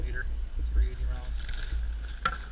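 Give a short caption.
Wind buffeting the microphone with a steady low rumble, over crinkling of plastic sheeting and handling of the rubber-filled drum.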